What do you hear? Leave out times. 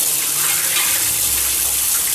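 Steady rush of running water, as from a tap.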